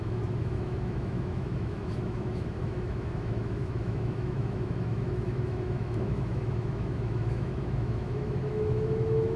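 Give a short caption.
Airbus A330 engines heard from inside the cabin as the airliner taxis, a steady low hum and drone.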